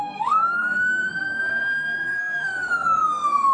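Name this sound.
ambulance siren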